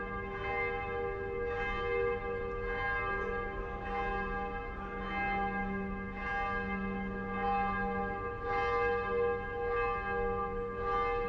around central city bank and monastery, Maribor - curch bells
building sing, reverberation